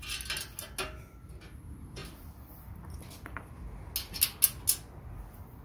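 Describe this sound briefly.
Small metal clicks and rattles of a pedal hinge and its screw being fitted by hand against a perforated steel table bracket, in scattered bursts with pauses between.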